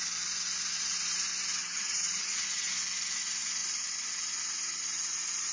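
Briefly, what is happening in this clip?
Small electric motors in a working model display whirring steadily, a high hiss over a low hum.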